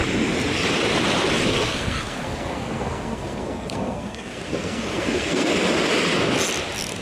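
Small waves washing onto a beach, two swells of surf a few seconds apart, with wind rushing over the microphone.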